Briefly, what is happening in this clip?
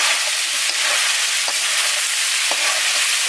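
Onions frying in hot oil in a cooking pan, sizzling steadily, with a spoon scraping now and then as they are stirred.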